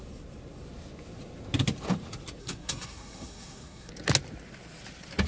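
Low, steady rumble inside a car cabin on a rough dirt lot, broken by sharp knocks and rattles: two about one and a half seconds in, then single ones midway through and near the end.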